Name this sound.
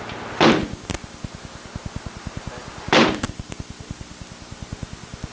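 striking pad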